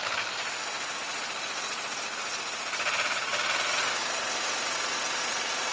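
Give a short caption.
Motorized ground equipment running with a steady hum that shifts in pitch a few times.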